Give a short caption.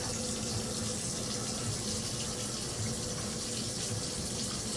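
Bathroom sink tap running in a steady stream, with a faint steady hum underneath and a few brief louder splashes.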